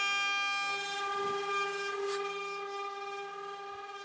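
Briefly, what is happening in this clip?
CNC engraving machine's spindle running with a steady high whine.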